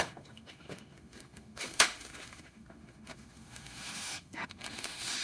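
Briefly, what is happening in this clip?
A plastic Ziploc freezer bag crinkling and rustling as it is handled while air is sucked out of it through a straw. There are scattered sharp crackles.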